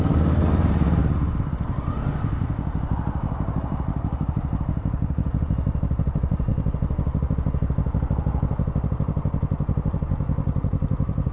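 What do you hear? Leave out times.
Honda CBR125R's single-cylinder four-stroke engine under way.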